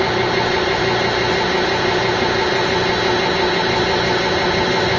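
Automated circle welder's drive motor running as the machine rapid-travels to the next stitch-weld position: a steady machine hum with a high whine, starting at once and holding level.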